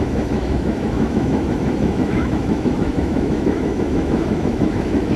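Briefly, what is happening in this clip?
R44 subway car running on the rails, a steady heavy rumble of wheels and running gear with no break, heard from aboard the car.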